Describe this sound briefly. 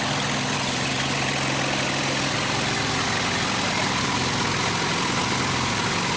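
Large band sawmill running steadily, its drive and blade giving a continuous machine hum with a hiss above it.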